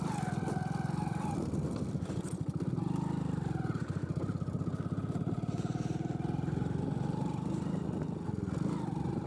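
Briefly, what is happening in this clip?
Hero Splendor motorcycle's single-cylinder four-stroke engine running steadily under way over rough ground.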